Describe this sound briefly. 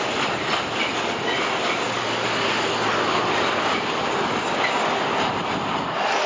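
Freight train of tank wagons rolling past behind an electric locomotive: a steady rumble of wheels on rail.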